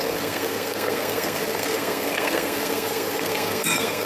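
Chicken pakoda pieces deep-frying in hot oil: a steady bubbling sizzle with faint crackles, and one brief sharp click near the end.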